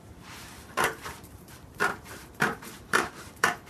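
Scissors snipping through a folded stack of tissue paper: five crisp cuts starting about a second in, coming half a second to a second apart.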